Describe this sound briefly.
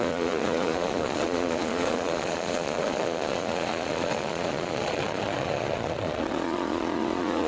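KTM 450 XC-F dirt bike's four-stroke single-cylinder engine being ridden hard, revving up and down as the throttle is worked.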